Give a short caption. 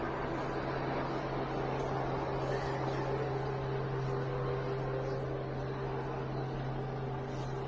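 A steady low mechanical hum, like a running engine, over an even outdoor background noise.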